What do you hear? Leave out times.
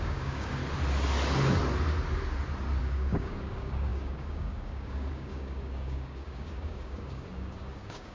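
Street traffic ambience.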